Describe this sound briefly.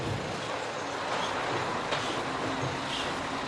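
Mariazellerbahn narrow-gauge electric train running, heard from on board.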